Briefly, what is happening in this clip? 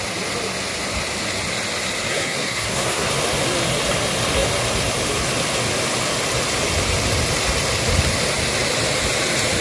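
Steady rushing of water spilling over a stepped stone weir into a pond.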